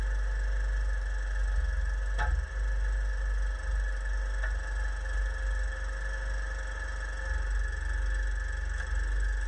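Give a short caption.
Sawmill machinery running steadily.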